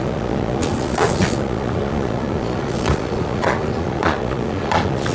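About six short, sharp clicks spread over a few seconds, over a steady low electrical hum.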